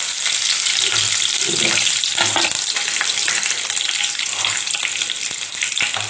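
Curry leaves frying in hot coconut oil: a steady sizzle with many small crackles and pops.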